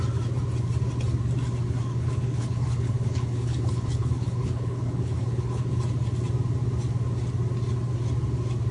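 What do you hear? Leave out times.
Semogue shaving brush working Williams soap lather into the beard, a soft steady scratchy rustle, over a steady low hum.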